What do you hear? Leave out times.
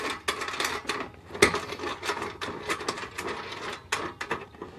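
Paper instruction sheet crackling as it is unfolded and turned over, mixed with light clinking of small metal bolts and nuts being handled.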